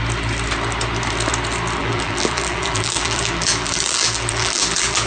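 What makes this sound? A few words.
plastic wrapper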